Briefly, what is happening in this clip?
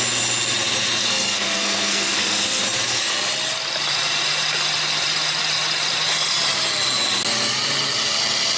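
Table saw running and ripping small wood offcuts into strips one after another, its pitch wavering as each piece is pushed through the blade.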